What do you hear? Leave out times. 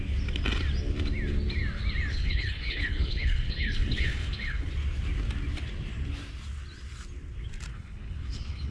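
A pocket knife cutting through a folding stool's mesh fabric seat.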